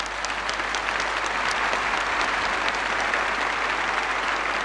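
Large crowd applauding after a line of a speech. The clapping swells up, holds dense and even, and eases slightly toward the end.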